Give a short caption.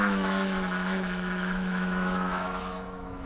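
Twin-cylinder two-stroke gas engine with tuned pipes (a DA 120) driving the propeller of a 140-inch RC Bushmaster in flight.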